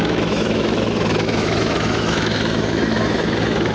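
Helicopter coming in to land at close range: its rotor chops steadily and fast over a thin, high turbine whine.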